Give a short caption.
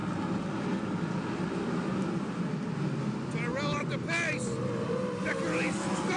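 A pack of sprint car V8 engines running together as the cars circle the dirt oval, a steady drone.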